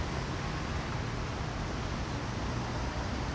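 Steady city traffic noise: an even hiss with a low rumble underneath, no single event standing out.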